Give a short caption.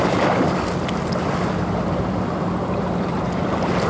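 Steady low drone of a passing cargo ship's diesel engine, a constant hum, with wind gusting on the microphone and rushing over it now and then.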